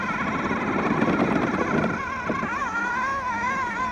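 Kobalt 40V Max brushless self-propelled battery lawn mower running while it pulls itself up a slope: a steady electric motor whine over a rushing noise. The whine wavers in pitch briefly about one and a half to two and a half seconds in.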